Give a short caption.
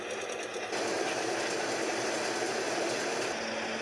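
Steady mechanical running noise of military rocket-launcher vehicles and their rocket-reloading gear.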